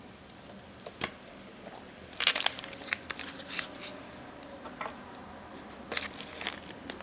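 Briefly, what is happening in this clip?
Close-up handling noise.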